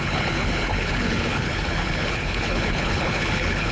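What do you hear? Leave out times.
Steady running noise of a bus, heard from inside the passenger cabin: a constant low hum with an even rushing noise over it and faint voices in the background.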